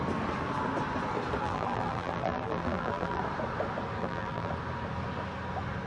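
Steady rumble and rush of a large motor yacht under way, its engines running and its wake churning past close by.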